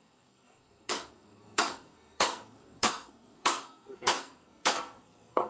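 Eight hammer blows on a bicycle crank, about one every two-thirds of a second starting half a second in, knocking the crank arm off its spindle without a crank puller.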